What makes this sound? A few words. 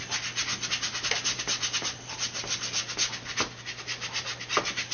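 paintbrush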